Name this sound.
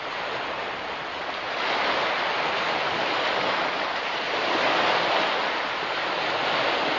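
waves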